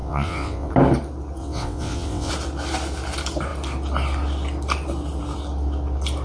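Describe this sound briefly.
Close-up chewing and biting of a Subway turkey wrap, with many small mouth clicks.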